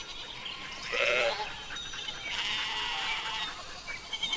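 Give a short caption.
A herd of goats and sheep bleating, many wavering calls overlapping one another without pause.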